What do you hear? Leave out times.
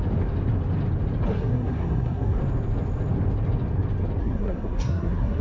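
TEM2 diesel shunting locomotive hauling freight wagons: a steady, loud engine rumble mixed with the running noise of the wagons on the rails, with a few sharp clicks.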